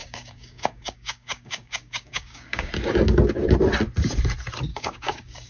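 Ink blending tool brushed in quick short strokes across the edge of a paper strip, a scratchy rub about four times a second. About two and a half seconds in, the strokes pause for a stretch of paper rustling as the strip is handled, then resume.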